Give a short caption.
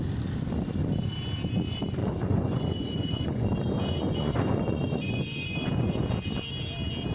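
Engines of a wedding convoy of cars and motorbikes with horns honking.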